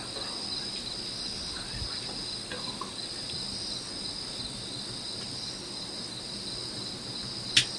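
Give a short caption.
A steady, high-pitched chorus of night insects, crickets trilling without a break. A few sharp clicks are scattered through.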